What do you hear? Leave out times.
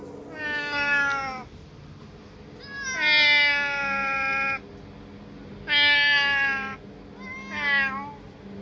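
Hoarse-voiced domestic tabby cat meowing repeatedly: about five drawn-out meows, each falling in pitch.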